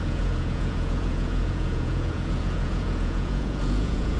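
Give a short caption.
Komatsu D85E bulldozer's six-cylinder diesel engine running cold, now firing on all six cylinders after an injector rebuild.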